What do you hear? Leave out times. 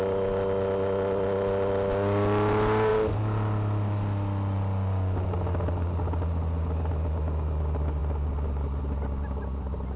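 Yamaha MT-09's three-cylinder engine through an SC Project exhaust, climbing in revs under throttle.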